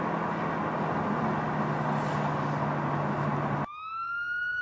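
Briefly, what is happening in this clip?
Steady engine and road noise inside the cabin of a BMW M6 on the move.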